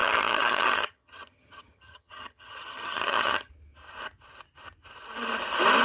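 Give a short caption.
Static hiss from an Eton portable radio's speaker as it is tuned up the AM band.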